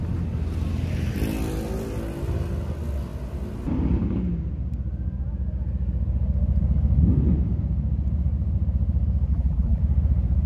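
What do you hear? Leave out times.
Mercedes-AMG C-Class coupé's engine rumbling at low speed, blipped several times so the pitch sweeps up and falls back, with a couple of sharp cracks in between.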